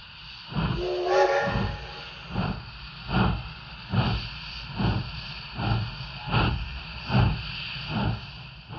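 Steam locomotive chuffing slowly and evenly, a little more than one exhaust beat a second, over a steady hiss of steam, with a brief whistle about a second in. The sound cuts off abruptly near the end.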